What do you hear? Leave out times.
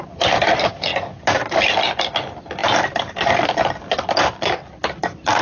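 Water running from a toy kitchen sink's faucet over plastic toy food pieces, with a steady hum underneath.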